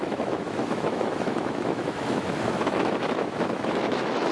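Boeing 929 Jetfoil running foilborne past, a steady rushing noise of its waterjet spray and engines, mixed with wind noise on the microphone.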